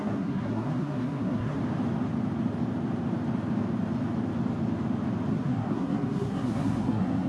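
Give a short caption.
Ferry's engines running with a steady low drone as the ship pulls away from the quay and gets under way, with propeller wash churning.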